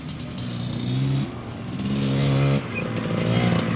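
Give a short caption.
Classic off-road motorcycles riding a dirt course, engines revving up and down again and again as the riders accelerate, shift and pass one after another.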